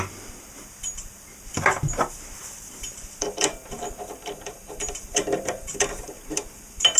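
Metal clicks and knocks of a small lathe's three-jaw chuck being worked with its chuck key while the turned die-cast gear wheel is handled in the jaws. Two sharp knocks near the start, then a run of light clicks and clinks through the middle, and two more sharp clicks near the end.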